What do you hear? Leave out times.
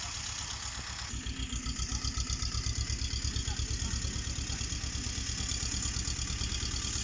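Vladimirets T-25A2 tractor's two-cylinder air-cooled diesel engine running steadily while the tractor pulls a wheel rake through cut hay.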